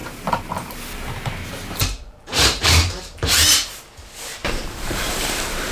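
Wooden parts and a plywood board being handled on a workbench: a few light taps, then three louder short scrapes and knocks of wood on wood in the middle.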